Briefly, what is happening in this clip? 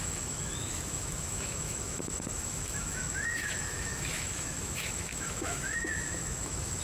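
Outdoor woodland ambience.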